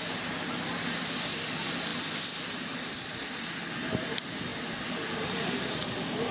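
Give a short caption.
New South Wales 30 class 4-6-4T steam locomotive 3016 approaching under power, giving a steady hiss of steam.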